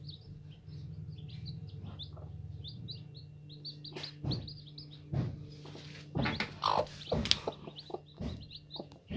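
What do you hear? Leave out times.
Newly hatched chicks peeping high and almost without pause.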